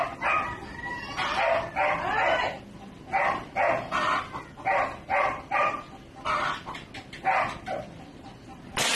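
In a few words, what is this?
air rifle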